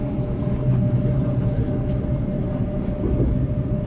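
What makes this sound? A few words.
train horn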